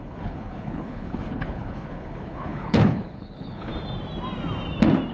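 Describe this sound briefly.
Aerial fireworks shells bursting.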